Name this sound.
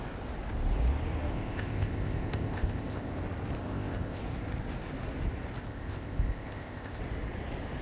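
traffic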